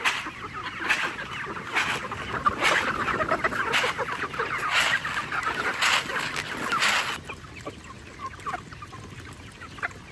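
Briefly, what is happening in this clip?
A large flock of free-range chickens clucking and chattering as they feed on dried corn.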